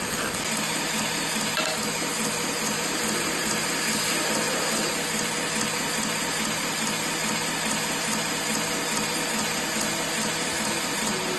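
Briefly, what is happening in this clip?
Knife-making belt grinder running with a steady hiss as a handle scale is ground against the belt. A few sharp clicks come through along the way.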